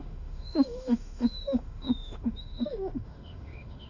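A small dog yelping: a quick run of about eight short calls, each falling in pitch, over a couple of seconds.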